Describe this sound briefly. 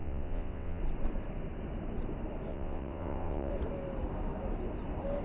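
Steady low outdoor rumble.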